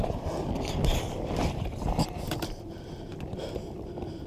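Rubbing, scraping and knocking of an inflatable kayak's vinyl hull as the paddler shifts about in it among reeds and water plants, with one sharp knock about a second in and several smaller ones after it. The noise dies down to faint rubbing in the second half.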